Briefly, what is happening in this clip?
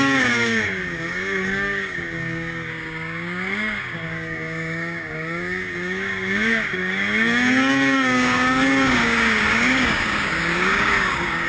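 Arctic Cat snowmobile engine running under way.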